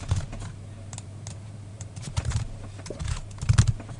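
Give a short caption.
Typing on a computer keyboard in short irregular bursts of key clicks, over a faint steady low hum.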